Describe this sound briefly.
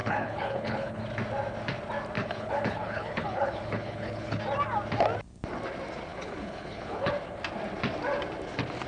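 Indistinct voices of people talking outdoors, no words clear.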